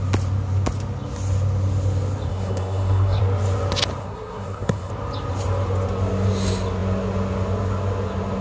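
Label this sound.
rumble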